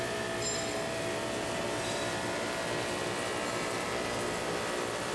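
PVC shrink film blowing machine running: a steady mechanical whir from its motors, air blower and rollers, holding several steady tones.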